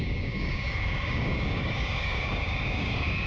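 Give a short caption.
Boeing 707 jet engines spooling up for takeoff.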